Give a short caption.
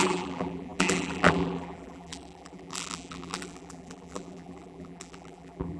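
Laser-cut plywood parts of a UGEARS Wolf-01 model pistol being handled and pressed together: irregular taps, clicks and short scrapes of wood on wood, a few of them louder.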